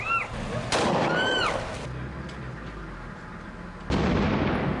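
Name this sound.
gunfire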